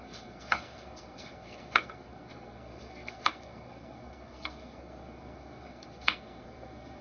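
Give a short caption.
Chef's knife slicing a bell pepper and knocking down onto a wooden end-grain cutting board.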